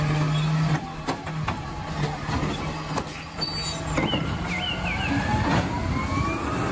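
Automated side-loader garbage truck working at the curb: the engine runs while the hydraulic arm handles a wheeled trash cart, with irregular clanks and knocks. In the second half a whine rises in pitch as the truck pulls away.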